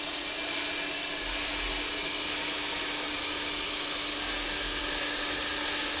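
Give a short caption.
Handheld hair dryer blowing steadily: a constant rush of air over a steady motor hum.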